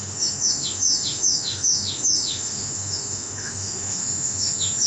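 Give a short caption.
Small birds chirping in a bird-feeder video, heard through the TV's speakers: several bouts of quick, downward-sweeping chirps over a steady high-pitched hiss.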